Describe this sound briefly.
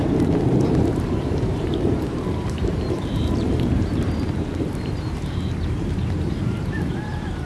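Thunder rumbling.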